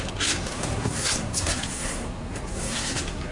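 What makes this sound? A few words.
paper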